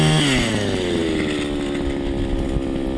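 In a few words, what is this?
ice auger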